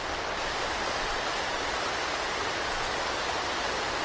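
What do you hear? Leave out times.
A river running nearby, a steady even rush of water.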